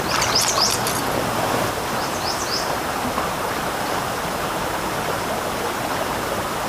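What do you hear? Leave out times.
Scattered short bird chirps over a steady outdoor hiss.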